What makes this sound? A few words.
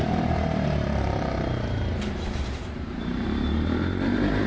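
motorcycle engine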